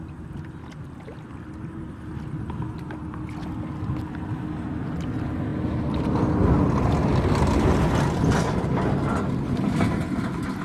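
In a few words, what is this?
vehicle engine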